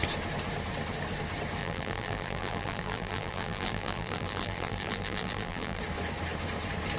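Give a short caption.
Homemade Stirling engine with a flywheel-driven generator running quietly, its mechanism making a faint, fast, even ticking and scratching over a low hum. It is spinning up toward its top speed.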